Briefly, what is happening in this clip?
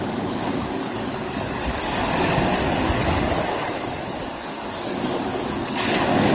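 Small sea waves washing up a pebble beach and drawing back.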